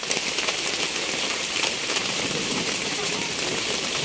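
Heavy rain pouring down in a dense, steady patter, with countless drops ticking on the tarpaulin and sheet-metal awning overhead.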